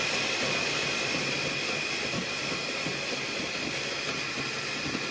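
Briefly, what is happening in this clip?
Hamilton Beach countertop blender running, blending chopped coconut with water into coconut milk.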